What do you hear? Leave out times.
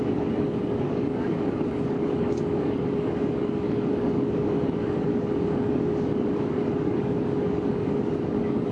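Steady cabin noise inside an Airbus A320 on its descent to land: engine and airflow roar heard through the cabin, with a steady hum running through it.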